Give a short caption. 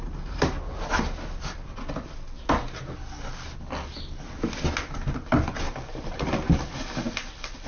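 Cardboard box, crumpled packing paper and a plastic bag rustling and crinkling as parts are lifted out, with scattered sharp knocks and clicks of boxes and parts being handled.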